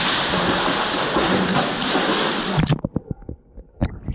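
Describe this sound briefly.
A Labrador jumping into a pool, with loud splashing and churning water.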